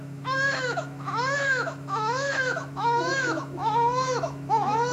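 Newborn baby crying: a steady run of short wails, each rising and then falling in pitch, about one a second, with a steady low hum beneath.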